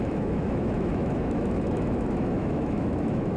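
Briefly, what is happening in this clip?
Steady engine and road noise inside the cabin of a moving vehicle, an even low rumble that does not change.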